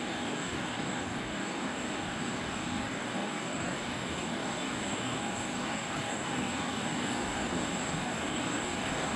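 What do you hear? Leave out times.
Steady machine roar from a parked Boeing 737 airliner and its ground equipment.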